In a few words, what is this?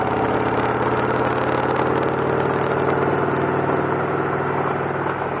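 motorcycle engine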